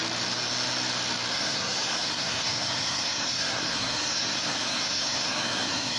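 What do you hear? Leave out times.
Petrol backpack blower running slowly.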